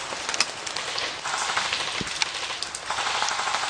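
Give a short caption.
Airsoft rifles firing full-auto.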